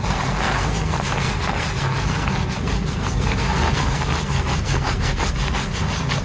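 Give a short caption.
Fingers scrubbing and massaging a lathered scalp during a salon shampoo: a continuous, rapid, even rubbing and squishing of wet hair and foam, over a low steady hum.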